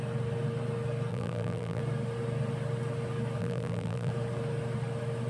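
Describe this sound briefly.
Banana molen pieces deep-frying in a wok of hot oil, a steady sizzle and bubbling, over a constant low machine hum with a steady tone that is the loudest part throughout.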